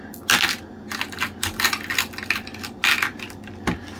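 Hard little beads clicking and clattering as they are handled, with a sharp click about half a second in, another about three seconds in, and lighter ticks between.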